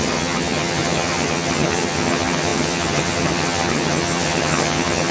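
Small waterfall pouring into a shallow rocky pool: a steady rush of falling water.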